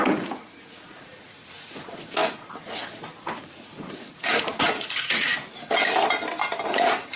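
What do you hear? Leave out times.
Hard objects, among them glass candle jars with metal lids, clinking and knocking together as a hand rummages through a shopping bag full of purchases.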